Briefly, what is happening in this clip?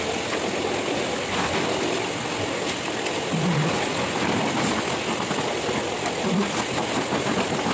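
Steady splashing of a waterfall spout pouring into an aquarium, with rustling and crinkling of a plastic tarp and tent fabric being handled.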